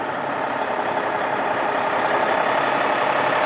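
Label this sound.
truck engine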